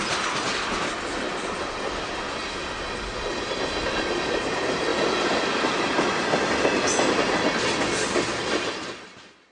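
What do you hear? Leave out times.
Diesel freight locomotive's Nathan K5H air horn sounding for a grade crossing.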